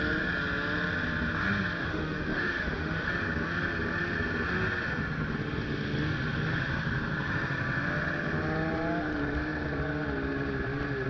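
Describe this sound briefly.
Snowmobile engine running as it is ridden. Its pitch rises and falls with the throttle.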